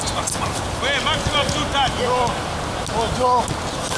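A few sharp thuds of footballs being kicked on a grass pitch, the clearest about half a second in. Faint shouts from players call out in the distance.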